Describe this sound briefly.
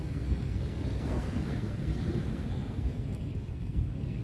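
Small waves lapping and washing on a sandy beach, a steady, even wash, with a low rumble of wind on the microphone.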